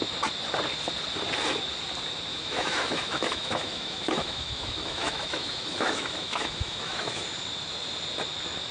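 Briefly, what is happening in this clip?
A steady high-pitched insect chorus.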